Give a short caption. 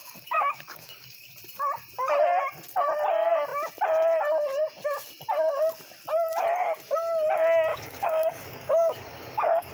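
A pack of rabbit hounds baying while running a rabbit, several dogs calling over one another in quick, repeated notes.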